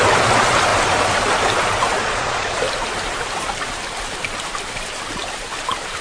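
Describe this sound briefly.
Steady rain with small drops ticking, mixed with a rush of running water.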